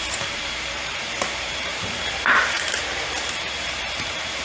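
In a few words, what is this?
trading cards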